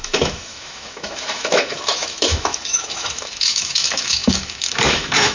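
A string of short, irregular scuffs and clicks as a person in a heavy jacket moves and handles a bunch of keys, the keys jingling toward the end.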